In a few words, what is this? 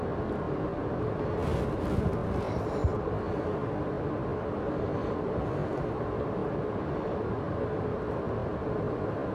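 background noise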